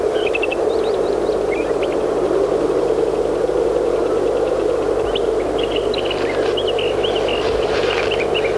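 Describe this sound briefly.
Many short, high bird chirps over a steady low background rush.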